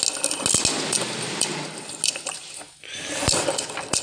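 A gear on its ball bearing in an MTZ tractor gearbox spun by hand, giving a rough whirring with sharp irregular clicks and clinks through it. This bearing and gear are where the transmission's racket ("грохот") was found to come from.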